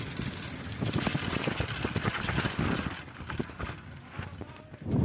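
Wind buffeting a handheld phone's microphone while riding a bicycle on a rough dirt road, with rattling knocks and the rustle of a padded jacket sleeve rubbing near the microphone.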